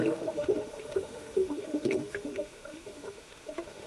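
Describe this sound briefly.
Scuba divers breathing underwater through demand regulators: short high hisses on each inhalation and long stretches of bubbling as air is exhaled.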